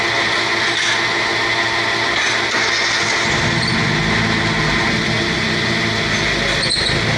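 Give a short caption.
Fuel dispenser pump running with a steady hum as diesel is pumped, with a few light clicks.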